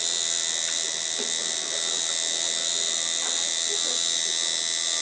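Electric tattoo machine buzzing steadily as the needle works into skin.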